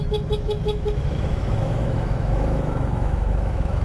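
A vehicle horn tapped in a quick run of about seven short beeps during the first second, over the steady low rumble of engines in slow traffic.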